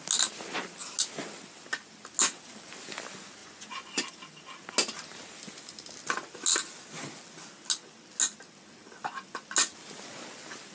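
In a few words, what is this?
toy grabber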